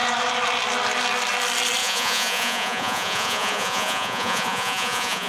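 A pack of BTCC touring cars, turbocharged four-cylinder engines at high revs, passing one after another at the start of the race, several engines overlapping with pitches rising and falling as they go by.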